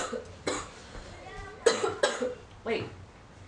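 A woman coughing several times in short, sharp bursts into her fist.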